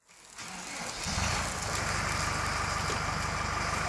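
A steady, low rumble of an idling engine, fading in within the first half second, with a brief louder knock about one and a half seconds in.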